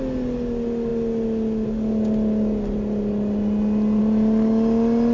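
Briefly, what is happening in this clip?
Car engine heard from inside the car on a track lap, its note rising and falling in pitch with throttle and speed. The pitch breaks sharply a few times, at gear changes.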